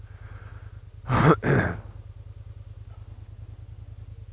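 Kymco AK550's parallel-twin engine idling with a low, steady, even pulse. About one and a half seconds in come two short, loud, breathy puffs close to the microphone.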